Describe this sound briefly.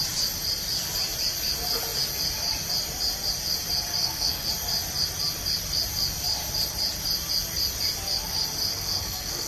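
Insects trilling in a fast, even pulse train, high-pitched and steady, with a few short breaks.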